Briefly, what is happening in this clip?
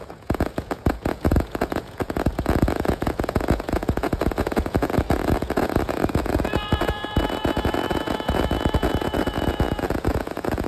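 Fireworks display: a rapid run of sharp reports from shells launching and bursting.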